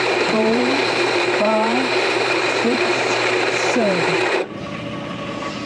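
Electric coffee grinder running steadily as it grinds espresso beans, then cutting off abruptly near the end; the grind is being timed by a man counting aloud over it.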